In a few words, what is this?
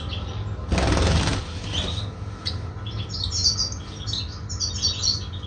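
lovebird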